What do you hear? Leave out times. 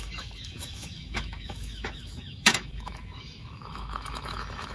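Coffee being stirred with a spoon in a tin-can mug, with a few sharp clinks of the spoon against the metal over an outdoor background.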